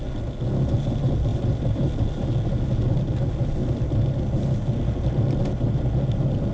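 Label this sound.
vehicle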